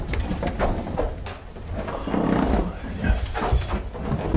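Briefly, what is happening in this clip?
Light steps and small knocks.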